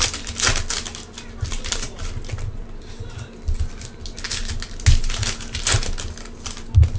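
Foil wrappers of Contenders football card packs crinkling and tearing as they are ripped open by hand, a run of irregular sharp crackles, with a few dull knocks about five seconds in and near the end.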